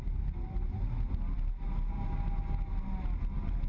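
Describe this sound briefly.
Ford Bronco's engine running as the truck drives a flooded, muddy off-road trail, a heavy low rumble picked up by a camera mounted on the truck's body.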